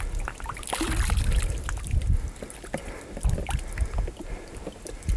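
Liquid groundbait pouring from a plastic bottle into the water of an ice hole, dribbling and splashing in many small irregular drops, heaviest about a second in. A low wind rumble on the microphone runs underneath.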